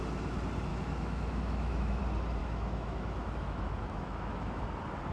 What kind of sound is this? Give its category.
Soundscapes > Urban